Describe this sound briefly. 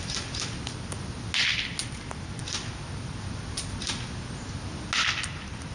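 Irregular sharp ticks and cracks from airsoft fire at a board target.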